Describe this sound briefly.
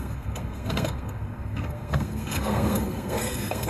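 Pliers and hand tools clicking and scraping on the steering linkage while working a stuck cotter pin out of the castle nut, with a few light metal taps.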